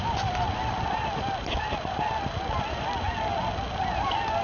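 A large flock of geese honking, many short calls overlapping without a break. There is one sharp click about one and a half seconds in.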